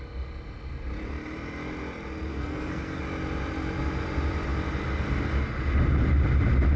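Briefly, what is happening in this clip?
Honda TRX500 Foreman ATV engine running under way as the quad is ridden.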